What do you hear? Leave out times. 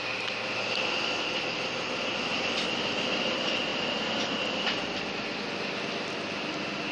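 InterCity 125 (HST) diesel train accelerating away, heard from an open coach window: power car engine noise with a steady high whine, wind rush and a few sharp clicks of wheels over rail joints, growing gradually louder as it picks up speed.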